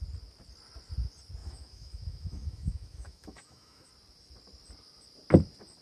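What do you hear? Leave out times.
Footsteps on a wooden boardwalk, irregular thuds with a few heavier ones, over a steady high chirring of insects.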